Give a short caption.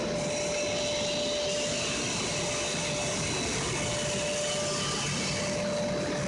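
PVC granulating extruder line running: a steady, even machine noise with a constant whine through it.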